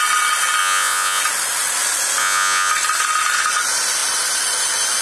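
Electric drill spinning a wire cup brush against a rusted steel motorcycle wheel rim, scouring off rust: a steady high hiss and whir of the wire bristles scraping metal. A harsher scraping tone rises twice, near the start and around the middle, as the brush bites harder into the rim.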